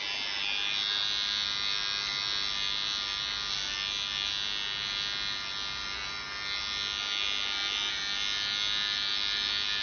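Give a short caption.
Electric pet grooming clippers running with a steady buzz.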